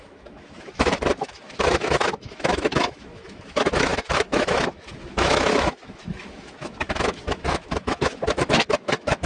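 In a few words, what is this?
mallet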